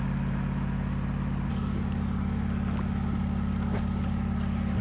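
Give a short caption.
Boat motor running with a steady low hum.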